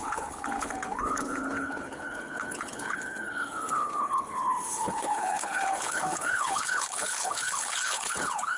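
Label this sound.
police siren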